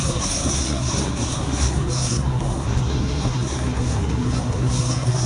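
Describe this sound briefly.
Steady low engine drone, with faint high pulses repeating above it.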